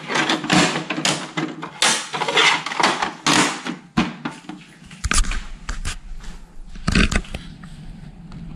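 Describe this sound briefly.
Plastic clicks, knocks and rattles from an older Canon Pixma inkjet printer being handled.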